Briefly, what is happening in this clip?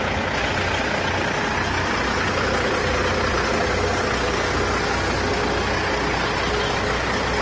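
Single-turbo 6NZ CAT C15 diesel engine of a 2003 Kenworth T600 idling steadily.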